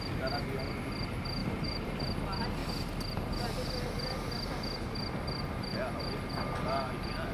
Binaural recording of a leaving an airplane and going through airfield to airport buildings.
Recorded with Soundman OKM on Zoom H2n
3 November, 00:05